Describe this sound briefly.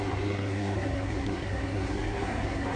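Passenger train running, heard from inside the carriage: a steady low rumble with a constant hum of several steady tones over it.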